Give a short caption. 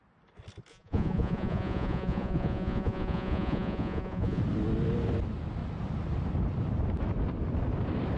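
Heavy wind buffeting on a helmet-mounted camera's microphone while riding a dirt bike along a trail, with the bike's engine running underneath.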